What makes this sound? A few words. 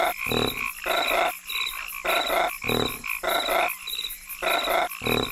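frog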